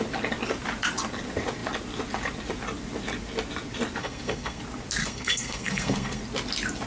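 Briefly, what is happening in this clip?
Close-miked chewing and wet mouth sounds from eating shrimp, broken by scattered sharp clicks and smacks.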